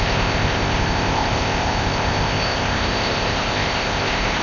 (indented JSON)
{
  "title": "Zamenhofstraat, Amsterdam, Nederland - Wasted Sound Albermale",
  "date": "2019-11-06 11:49:00",
  "description": "Wasted Sound of a Factory",
  "latitude": "52.39",
  "longitude": "4.93",
  "altitude": "2",
  "timezone": "Europe/Amsterdam"
}